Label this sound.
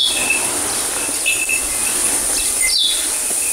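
bird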